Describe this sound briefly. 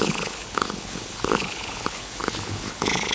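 A black cat purring steadily, the purr pulsing in a regular rhythm with its breaths; contented, happy purring.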